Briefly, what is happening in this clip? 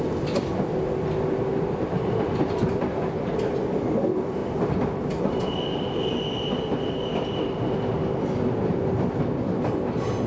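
Kintetsu Minami-Osaka Line semi-express train running, heard from inside the passenger car.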